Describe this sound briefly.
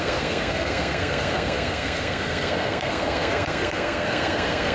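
Battery-powered Trackmaster toy train motors whirring as the engines run along plastic track, with occasional sharp clicks.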